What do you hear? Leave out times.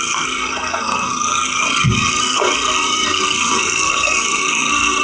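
An engine running steadily at idle on a small fishing boat.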